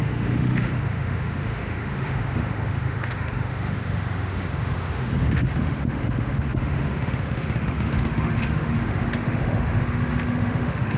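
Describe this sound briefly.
An engine running with a steady low hum.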